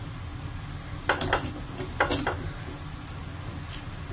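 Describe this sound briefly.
Hands handling dry shredded kunafa dough in a metal tray, with a few soft clusters of short taps and rustles as the dough is scooped from a plastic bowl and rubbed with powdered sugar.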